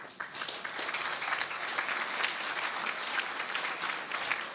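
Audience applause, breaking out and swelling over the first second, then holding steady.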